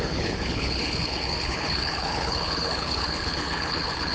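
An engine running steadily with a fast low throb, and a constant high-pitched whine above it.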